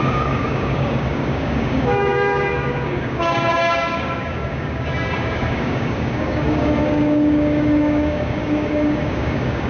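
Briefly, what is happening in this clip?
Vintage GAZ cars driving past in a procession, engines running steadily.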